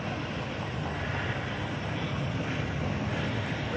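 Nissan pickup trucks rolling slowly past, a steady engine and tyre noise on rough asphalt. Just before the end a rising whine starts.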